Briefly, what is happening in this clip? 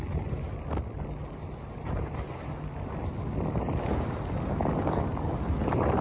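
Pontoon boat under way on open water.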